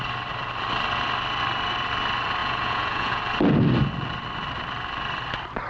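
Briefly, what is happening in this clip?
Combat sound on old film.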